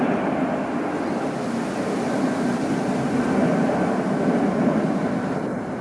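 Jet noise from a British Airways Airbus A380's four Rolls-Royce Trent 900 turbofans at take-off climb power: a steady, deep rushing rumble that eases slightly near the end.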